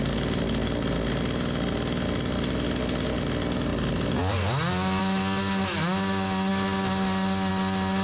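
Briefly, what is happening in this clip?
Two-stroke chainsaw engine test-run after repair: it idles.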